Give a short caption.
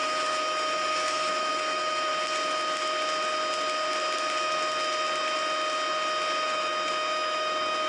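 Stick (SMAW) welding arc from a 3/32-inch electrode at 40 amps on 1/8-inch steel sheet, burning steadily as an even crackling hiss.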